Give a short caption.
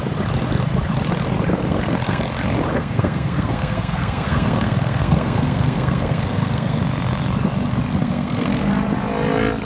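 Motorcycles riding through city traffic, heard from among them: a steady low engine and road rumble.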